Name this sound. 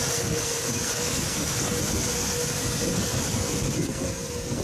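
tornado siren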